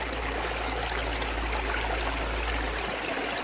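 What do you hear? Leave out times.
Shallow, rocky creek flowing and trickling, a steady rush of water that holds unchanged throughout.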